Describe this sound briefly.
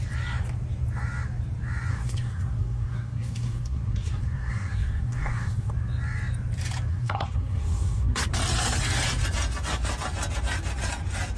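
Crows cawing again and again over a steady low rumble.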